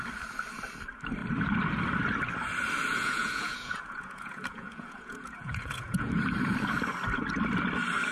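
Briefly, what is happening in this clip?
Scuba diver breathing through a regulator underwater: a hiss on each inhale and a rush of bubbling on each exhale, about four breaths in a slow, even rhythm.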